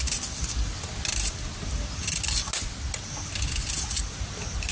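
Short, crisp scraping and rustling handling sounds in several separate bursts, with one sharp click a little under three seconds in.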